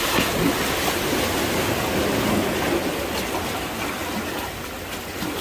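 Sea water washing and lapping among the concrete tetrapods of a breakwater, a steady wash, with one sharp knock about half a second in.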